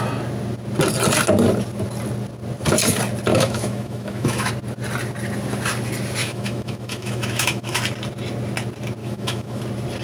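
Rustling, scraping and small clicks of cardboard and kindling being handled at an open wood stove, with louder bursts of rustling about a second and a half and three seconds in.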